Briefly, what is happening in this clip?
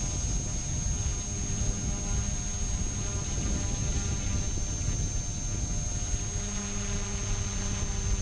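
E-flite Blade mCPX micro RC helicopter in flight, heard from its onboard camera: a steady high-pitched whine from its HP05 brushless main motor along with rotor noise. The lower tones shift up and down as the throttle changes.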